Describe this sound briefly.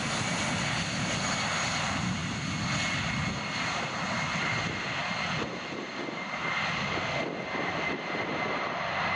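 Airbus A319's twin jet engines spooling up for takeoff.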